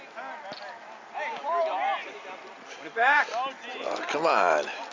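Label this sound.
voices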